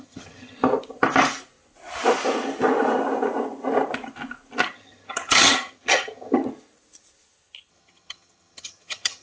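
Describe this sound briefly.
A Gege AP3000 euro-profile lock cylinder being handled and taken out of its holder: metal scraping and clinking.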